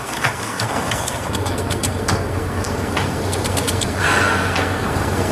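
Irregular light clicks of typing on a laptop keyboard, over a faint steady low hum.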